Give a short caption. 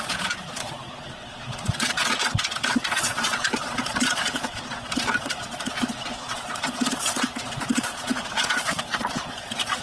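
Hand work in a classic Mini's stripped engine bay: irregular clicks, taps and rustling as wiring and parts are handled against the steel bodywork, with a few sharper knocks scattered through.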